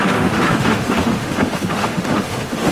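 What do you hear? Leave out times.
A dense noise like heavy rain.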